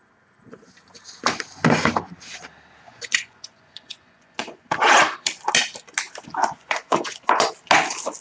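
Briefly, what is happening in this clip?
Hands tearing open and crinkling the wrapping of a sealed hockey trading-card box: bouts of short rustling tears separated by brief pauses.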